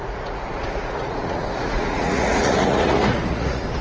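An oncoming lorry passing close by a moving bicycle: a rush of tyre and engine noise that swells to its loudest about three seconds in and quickly falls away, over steady wind noise on the microphone.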